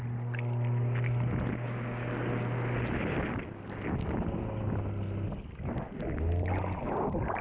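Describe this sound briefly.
Seabob underwater scooter's electric jet drive heard underwater: a steady low hum with rushing water and bubbles.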